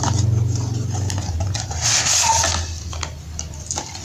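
A small cardboard box being opened by hand: light clicks and taps of the paperboard flaps and contents, with a brief scraping rustle about two seconds in as the contents slide out. A low hum underlies the first second and a half.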